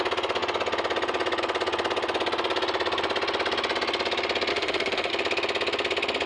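Fishing boat's engine running steadily under way, with a rapid, even knocking beat.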